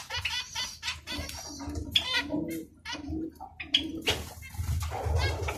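Zebra finches calling and chirping, many short nasal calls overlapping one another, with some lower, longer calls mixed in.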